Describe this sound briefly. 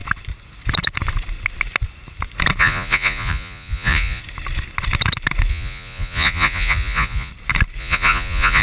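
Mountain bike rattling down a rough dirt trail at speed: a steady run of clanks and knocks from the chain and frame over bumps, over tyre noise on dirt and wind rumbling on the microphone.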